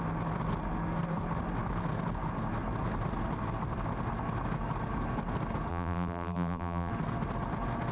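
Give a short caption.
Outboard racing engine of a T850 race boat running hard at racing speed, its pitch steady, over a rush of wind and water spray.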